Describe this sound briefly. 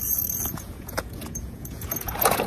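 Spinning reel being cranked as a hooked fish is brought up through the ice hole.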